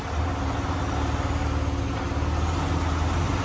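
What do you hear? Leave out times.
Log truck's diesel engine running steadily with a low drone as the truck drives slowly.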